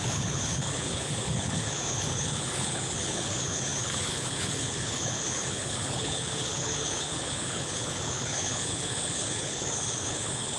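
A high-pitched insect chorus droning steadily outdoors, its highest part rising and falling in pitch about every second and a half over a constant lower buzz and a low background rumble.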